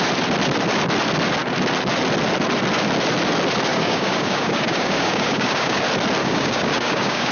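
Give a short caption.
Wind rushing over the microphone of a small motorboat under way across choppy water, a loud, steady rush with no distinct engine note.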